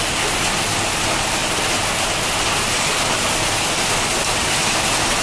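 Duck curry sizzling steadily in an aluminium wok over a gas burner, uncovered, with a couple of faint spatula clicks near the end as it is stirred.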